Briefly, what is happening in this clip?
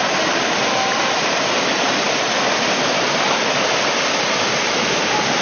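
Véu de Noiva (Bridal Veil) waterfall pouring into its plunge pool: a loud, steady, even rush of falling water.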